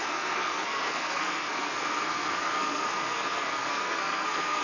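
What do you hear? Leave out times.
Zetor Forterra 105 tractor's diesel engine running steadily under load while ploughing.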